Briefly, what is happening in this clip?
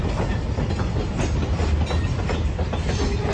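Freight train of steel gondola cars rolling past: a steady rumble of wheels on rail with clickety-clack over the rail joints, and brief high-pitched wheel squeals a few times.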